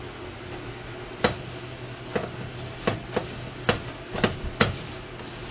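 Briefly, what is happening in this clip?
Wiping down an electric coil-burner stovetop with a paper towel: rubbing.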